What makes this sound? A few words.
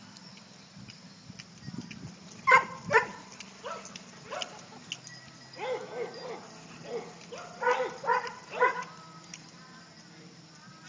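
dog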